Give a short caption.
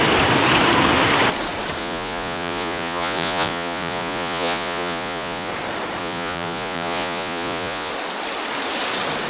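Whitewater rapid rushing around a rowed raft.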